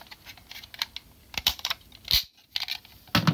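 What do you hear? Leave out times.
Hard plastic parts of a DX Tousai Zyuoh robot toy being folded and snapped together by hand: clusters of clicking and rattling, with scattered single clicks in between.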